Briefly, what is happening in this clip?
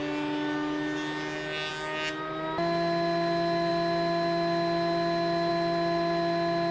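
A benchtop thickness planer is running.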